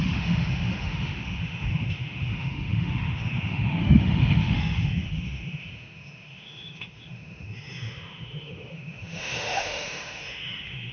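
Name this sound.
wind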